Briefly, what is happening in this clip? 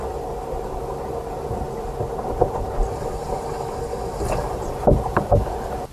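A boat motor running with a steady hum of several tones, with a few knocks.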